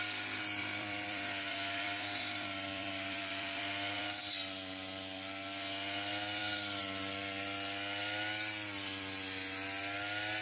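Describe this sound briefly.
Brush cutter engine running at high speed with a 12-inch circular saw blade fitted, cutting grass.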